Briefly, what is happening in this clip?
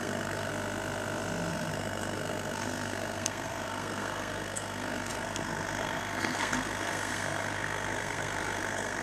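Steady electrical hum made of several constant tones, with a few faint clicks and ticks scattered through it.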